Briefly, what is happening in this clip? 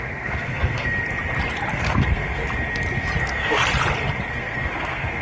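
Small river waves lapping at a sandy shore, with wind rumbling on the microphone.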